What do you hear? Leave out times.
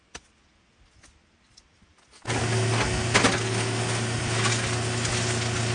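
A few faint clicks.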